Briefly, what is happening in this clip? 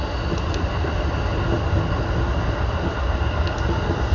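Electric commuter train running along the line, heard from behind the driver's cab window: a steady low rumble of wheels on rail with a faint steady whine.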